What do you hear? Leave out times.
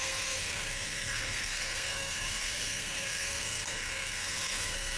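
Electric rotary shaver running steadily against the face, a constant motor whine with a rasping hiss as its heads cut stubble, and a few brief louder crackles later on.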